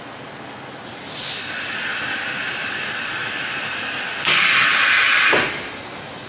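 Compressed air hissing on a Peerless Hallmark HM300 sigma mixer: a click about a second in, then a steady hiss, which turns louder for about a second before cutting off.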